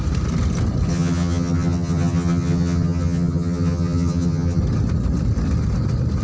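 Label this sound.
airliner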